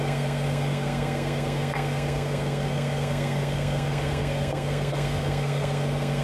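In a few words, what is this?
excavator engine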